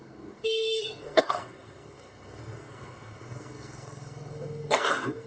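A short vehicle horn toot about half a second in, between sharp knocks; near the end a louder noisy burst and another sharp knock.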